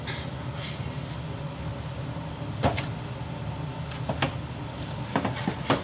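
Steady low background hum in a bakery kitchen, broken by several short, light knocks and clicks in the second half.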